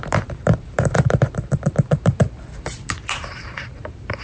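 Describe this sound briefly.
Fingernails tapping quickly on a plastic toner bottle and its flip-top cap, in dense flurries of clicks.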